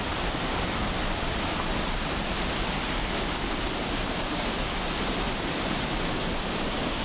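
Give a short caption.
Tunnel Falls plunging close by: a loud, steady rush of falling water that holds unchanged throughout.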